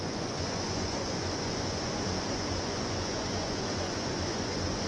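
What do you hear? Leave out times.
Whitewater rapids of the Bhote Koshi river rushing through the gorge below, a steady roar with a constant high hiss on top.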